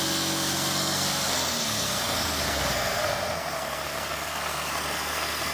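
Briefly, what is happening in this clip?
A 2009 Hino J08E-TV 7.7-litre turbo diesel engine idles steadily.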